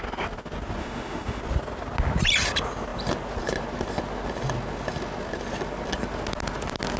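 Small handling noises: scattered clicks and taps, a short scrape about two and a half seconds in, and a quick run of clicks near the end.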